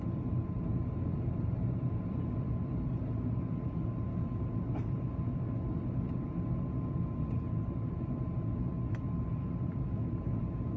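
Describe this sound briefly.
Airbus A330-200 cabin noise on final approach, heard inside the cabin over the wing: a steady, deep rumble of engine and airflow with a thin steady whine above it.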